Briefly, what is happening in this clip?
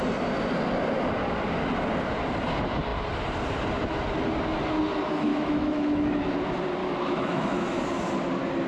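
Kintetsu electric train pulling into an underground station platform: a steady loud rumble of wheels and running gear.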